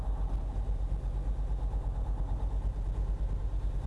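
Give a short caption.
Semi truck's diesel engine running steadily while driving, a continuous low drone with road noise heard from inside the cab.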